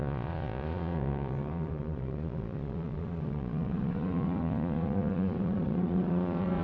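Formation of T-6 Texan propeller trainers flying past low, the drone of their radial engines and propellers running steadily. The pitch sags about midway and rises again near the end as the aircraft pass.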